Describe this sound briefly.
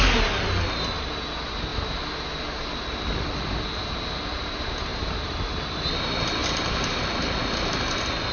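Hacker A60-16L brushless motor spinning a homemade six-blade propeller that has been thrown out of balance, running steadily with rushing air and a high steady whine while the mount shakes.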